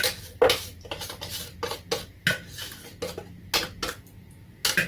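Wire whisk clinking and knocking against the side of a terracotta clay pot while stirring the liquid, a string of irregular sharp taps.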